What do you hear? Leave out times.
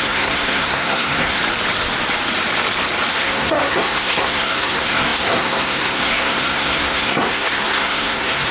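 A steady, even hiss of outdoor water-like noise.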